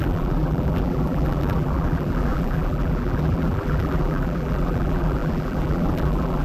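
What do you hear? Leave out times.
Car driving on the highway: a steady, unbroken low rumble of road and engine noise.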